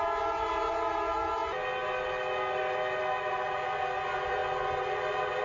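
Locomotive air horn sounding a sustained multi-note chord. About one and a half seconds in, it switches abruptly to a different horn chord that holds steady.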